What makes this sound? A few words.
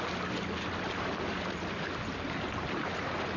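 ship engine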